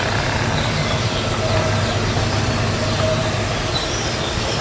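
Outdoor ambience: a steady low rumble with faint bird chirps now and then.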